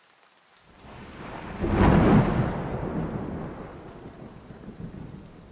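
Thunder rumbling: a roll that swells over about a second, peaks about two seconds in, then crackles and fades away slowly.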